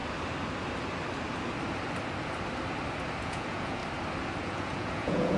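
Steady hiss of light rain with occasional faint drip ticks. A low steady hum comes in near the end.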